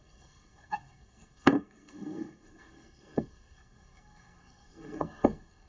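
Wooden boards and a wooden jig being handled on a bandsaw table: four or five sharp wooden knocks, the loudest about one and a half seconds in and another strong one near the end, with softer scraping and sliding between them.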